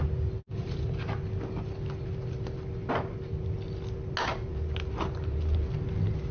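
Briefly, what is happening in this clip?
Metal spoon stirring a thick flour batter in a stainless steel bowl: irregular scrapes and clinks of spoon against bowl.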